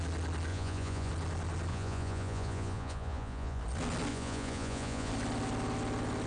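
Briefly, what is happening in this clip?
Stock car's V8 engine running hard, heard from inside the cockpit.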